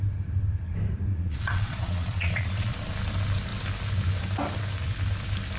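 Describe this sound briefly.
A breadcrumbed boneless chicken thigh frying in shallow oil in a stainless steel pan.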